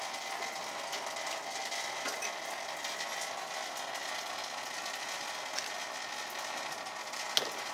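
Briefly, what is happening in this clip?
Handmade cleaver, cut from a saw blade, chopping banana leaves and stalks.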